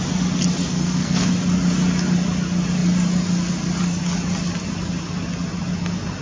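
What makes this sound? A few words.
vehicle engine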